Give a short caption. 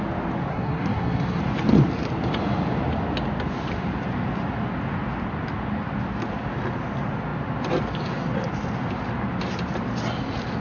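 Scattered clicks, knocks and handling noise as gloved hands work a plastic electrical connector on an engine's cam cover to get it to clip in, over a steady background noise.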